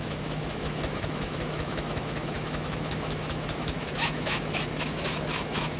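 Fine-mesh metal sieve being shaken and tapped to sift cake flour into a glass bowl: faint, quick scratchy ticks, then a run of about eight sharper taps about three and a half seconds in.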